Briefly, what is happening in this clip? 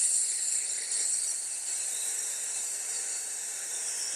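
A man's long, slow, hissed 'ssss' exhalation: the lung-cleansing healing sound of the Liu Zi Jue (Six Healing Sounds) qigong set.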